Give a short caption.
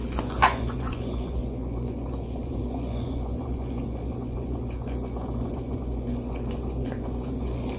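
A metal spoon knocking and scraping against a stainless steel pan while stirring tortilla pieces in mole sauce, with soft wet squishing.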